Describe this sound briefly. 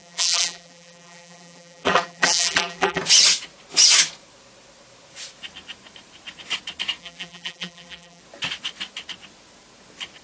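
A small hobby servo working a cat-flap door latch, whirring in a series of short, loud bursts as it drives the latch back and forth.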